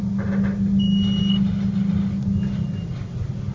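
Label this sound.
elevator motor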